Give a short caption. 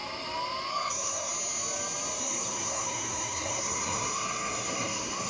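Honda Insight's i-MMD hybrid drive pulling away on electric power, heard from inside the engine bay. The permanent-magnet traction motor and VVVF inverter whine, and several tones rise steadily in pitch as the car gathers speed.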